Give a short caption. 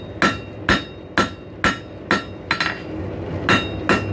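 Hand hammer striking hot rail-spike steel on an anvil while drawing out its thin tip.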